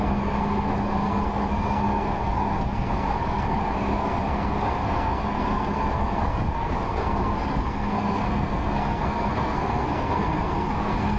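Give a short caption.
JR West 221 series electric train, with field-added excitation control of its traction motors, running along the line.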